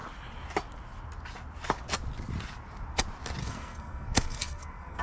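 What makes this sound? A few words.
shovel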